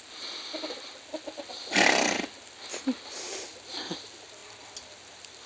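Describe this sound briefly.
Chickens making soft, short clucks.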